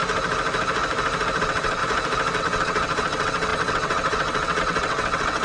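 Small electric motor and plastic gear train of a CFM LEAP turbofan building-block model running steadily, spinning the fan, with an even, fast whirring buzz.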